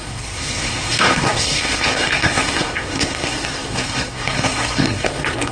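Fluffy borax slime being kneaded and squeezed by hand: soft squishing with many small wet clicks and pops, one sharper pop about a second in.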